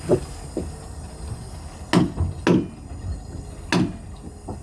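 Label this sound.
hammer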